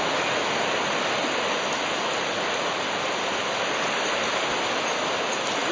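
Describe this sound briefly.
Steady rushing of surf breaking on the shore.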